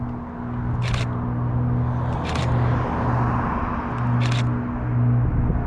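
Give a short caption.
Antonov An-22's turboprop engines with contra-rotating propellers running at low power.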